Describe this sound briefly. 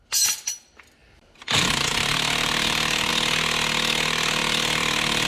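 Cordless DeWalt impact wrench hammering at a ball-joint nut on the bottom of a car's front steering knuckle.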